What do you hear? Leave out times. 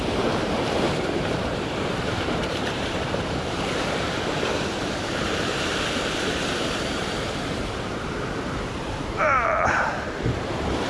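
Sea surging and washing over the rocks of a breakwall, with wind buffeting the microphone.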